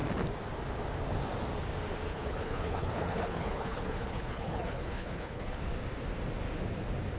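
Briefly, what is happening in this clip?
Steady rush of wind over the microphone of a camera riding on a moving bicycle, mixed with the drone of motor traffic on the roadway alongside. A few faint hums come and go.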